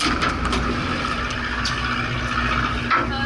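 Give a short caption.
Steady hum of a fishing boat's engine under a rush of wind and water.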